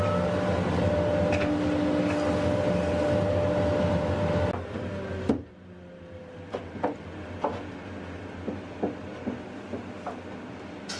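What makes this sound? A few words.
CNC spindle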